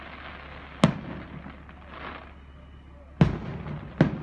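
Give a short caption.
Aerial firework shells bursting overhead.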